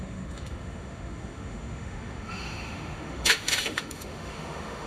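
Metal tongs and an aluminium RC nitro exhaust pipe knocking against a ceramic crock pot: one sharp clack about three and a half seconds in, then a lighter one. A steady low rumble runs underneath.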